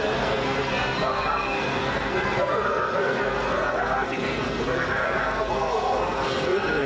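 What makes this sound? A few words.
jet engine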